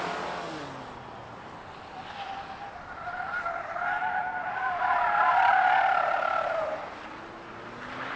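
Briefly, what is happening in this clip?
The 2023 Chevrolet Colorado Z71's 2.7-litre turbocharged inline-four accelerates hard, its note climbing and dropping back through several upshifts of the 8-speed automatic.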